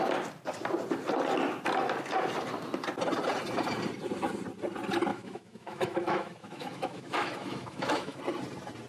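Hands working on the back of a plastic car bumper cover: irregular knocks, clicks and rustling of plastic and wiring as parts are fitted by hand.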